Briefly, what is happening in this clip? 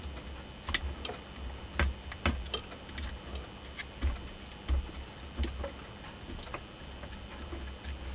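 Scattered small clicks, taps and rustles of enamelled copper winding wire and a hand tool against an angle-grinder armature being hand-rewound.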